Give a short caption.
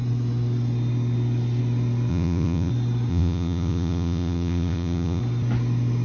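Coleman Evcon mobile home furnace humming steadily during its startup sequence, a motor running while the burner waits to light, with a few faint clicks.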